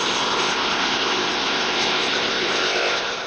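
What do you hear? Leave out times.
An electric jigsaw cutting through a wooden beam.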